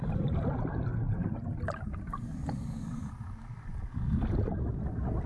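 Underwater rumble of air bubbles and rushing water against the camera, in two long low surges, the second starting a little past the middle, with a brief hiss between them.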